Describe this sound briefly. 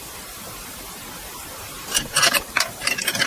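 A few faint clicks.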